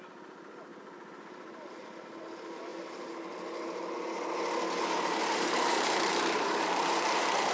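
Several Honda Pro-kart engines running hard, growing steadily louder as the pack approaches and passes close by near the end.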